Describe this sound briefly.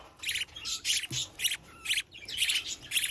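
Budgerigars in a nest box giving rapid, high chirping calls with no break, the begging calls of chicks as their parents feed them.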